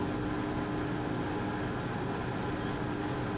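Steady low hum and hiss of room tone, with a faint steady tone that cuts off shortly before the end.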